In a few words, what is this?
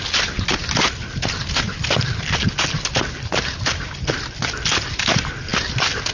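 footsteps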